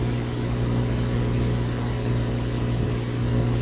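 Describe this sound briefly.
Steady low electrical hum with a light hiss, even in level and unchanging.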